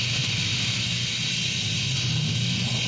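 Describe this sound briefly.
Breathy, pitchless hissing from several voices.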